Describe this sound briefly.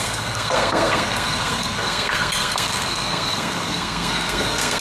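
Ambience of a large hall: a steady background hum with indistinct voices and scattered knocks and clatter.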